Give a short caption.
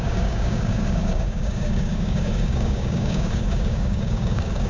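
Kart engine running steadily on a slow lap after the chequered flag, heard from a camera mounted on the kart, with a heavy, even low rumble.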